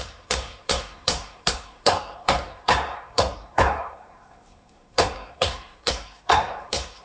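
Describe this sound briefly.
Hammer driving nails into wood.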